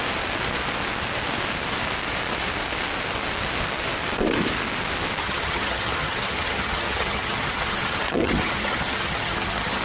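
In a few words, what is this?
rifle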